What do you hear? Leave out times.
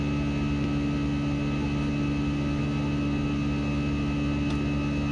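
Steady cabin drone of an Airbus A320-family airliner's turbofan engines at climb power just after takeoff, heard from a window seat beside the engine: several steady low hums under a constant rush and a faint high whine.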